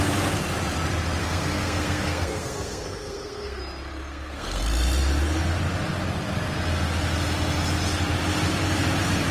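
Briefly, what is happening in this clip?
Diesel engine of a LiuGong 4180D motor grader working under load as it grades wet soil.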